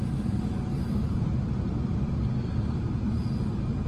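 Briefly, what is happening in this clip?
Steady low rumble of a train running on the line.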